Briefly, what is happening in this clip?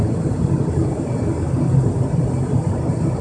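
ATR 72-500's Pratt & Whitney PW127 turboprop engines and propellers running at steady low power while taxiing, heard inside the cabin as a loud, even drone with a low steady hum.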